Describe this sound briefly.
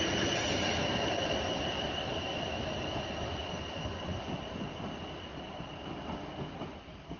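South Western Railway Class 450 Desiro electric multiple unit pulling out of the station and fading as it recedes, its running rumble carrying a steady high whine.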